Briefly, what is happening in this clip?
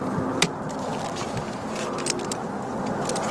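Metal carabiners and climbing hardware clinking irregularly as gear is handled at an ice belay.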